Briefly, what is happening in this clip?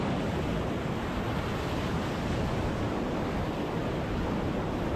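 Loud, steady rush of whitewater rapids heard from a kayak, with wind buffeting the camera microphone.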